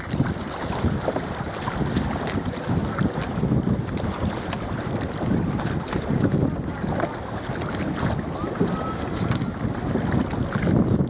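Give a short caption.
Wind buffeting the microphone in gusts, with choppy water lapping and splashing close by.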